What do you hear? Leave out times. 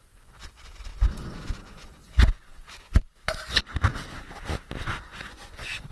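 Handling noise from a handheld camera being moved about quickly: rustling and scraping with several sharp knocks.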